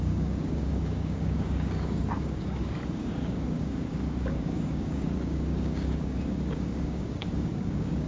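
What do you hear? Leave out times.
Steady buzzing of insects, with a faint, high, continuous drone above it and a few small clicks.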